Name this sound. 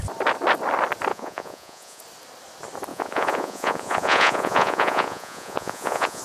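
pruning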